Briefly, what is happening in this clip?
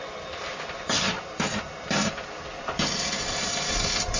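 Stick arc welding on a truck's steel underframe.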